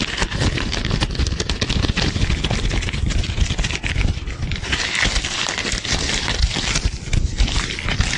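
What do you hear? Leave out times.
White disposable gloves on both hands rubbing, flicking and tapping together fast and hard right at a foam-covered microphone: a dense, unbroken run of quick taps and rustles.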